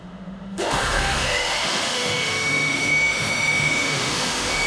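Handheld corded electric blower switched on about half a second in: its motor whines up to speed within about half a second, then runs steadily at full power with a loud rush of air.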